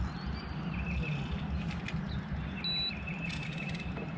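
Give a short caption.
Riverside ambience: a steady rushing background with songbirds singing short, repeated high trills several times.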